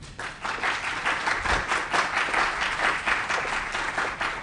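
An audience applauding, many hands clapping, building up within the first second and thinning out toward the end.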